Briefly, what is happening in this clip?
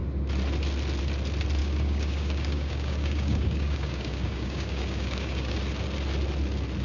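Steady engine and road rumble heard from inside a car driving on a wet highway.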